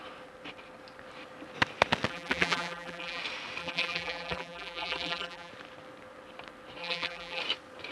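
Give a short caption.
Fingers pressing potting soil down around a succulent's roots in a tuna-can planter: irregular crackling and scraping with sharp clicks.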